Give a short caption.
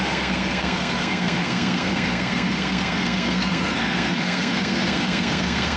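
Model train of tank wagons and a coach running past on the layout's track, a low rolling rumble of wheels on rail over a steady hiss.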